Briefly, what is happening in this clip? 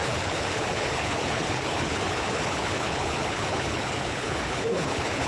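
Steady airy hiss of an electric stand fan running.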